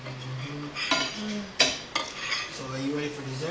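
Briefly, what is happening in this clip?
Metal forks clinking and scraping against ceramic dinner plates during a meal, with several sharp clinks.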